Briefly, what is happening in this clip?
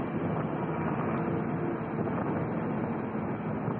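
Steady engine hum and road noise of a moving vehicle, heard from inside with the window open, with wind on the microphone.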